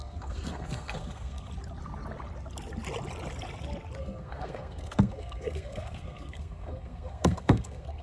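Kayak paddling: paddle blades dipping and splashing in the water over a low steady rumble. A sharp knock comes about five seconds in and two more close together near the end.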